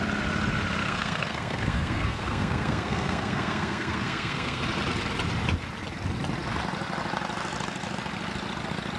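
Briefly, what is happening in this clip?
Outdoor motorcycle show ambience: a steady mix of background voices and motorcycle engines running, over a constant rushing noise.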